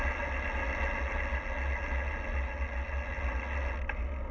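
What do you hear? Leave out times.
A few clicks and knocks.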